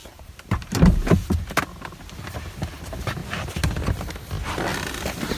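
Handling noise of someone climbing out of a car: a sharp thump about a second in and a few lighter knocks, then low, irregular scuffing and rustling.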